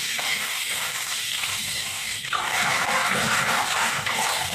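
Kitchen tap running onto dishes in a sink while hands rinse a plate and a pot lid under the stream. The water gets louder about halfway through.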